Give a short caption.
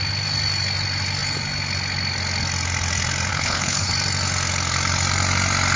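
Kubota farm tractor's diesel engine running steadily while it pushes a pile of soil with its front blade, growing louder as it comes closer.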